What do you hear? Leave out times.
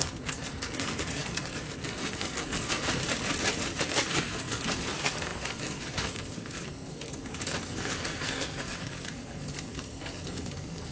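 Food sizzling and crackling in hot skillets on a stovetop, with a plastic bag crinkling as broccoli florets are tipped into a pan.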